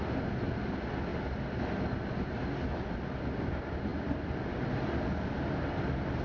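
Tatra T3 tram running along its rails, heard from inside the car: a steady, even rumble of the moving tram.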